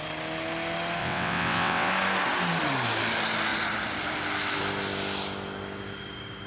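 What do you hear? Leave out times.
Rally car engines revving hard as the cars accelerate past on a wet tarmac stage, pitch climbing through each gear and dropping back at every shift. Several passes of different cars are joined by abrupt cuts.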